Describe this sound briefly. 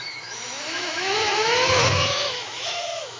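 FPV quadcopter's brushless motors and propellers being throttled up for a hand launch: a steady high whine at idle after arming.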